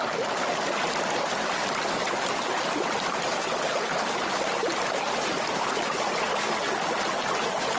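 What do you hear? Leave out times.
Running water of a stream, trickling steadily without a break.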